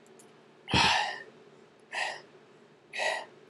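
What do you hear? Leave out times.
A man making short throaty bursts while chugging a liter of carbonated soda.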